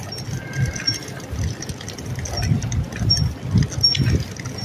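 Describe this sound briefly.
Bicycle being ridden over an uneven surface: an irregular rumble and rattling from the tyres and frame.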